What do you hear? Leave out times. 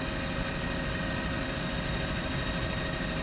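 Bell helicopter in flight heard from inside the cabin: a steady engine and rotor drone with a few constant whines over it.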